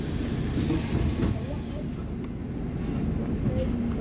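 Cabin noise of a Scania city bus under way: a steady low rumble of engine and road with rattling, and a few knocks and a short hiss about a second in.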